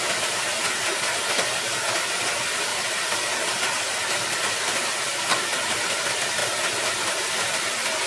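Small stream cascading over rocks: a steady rush of running water, with a few light knocks of bamboo poles, the clearest about five seconds in.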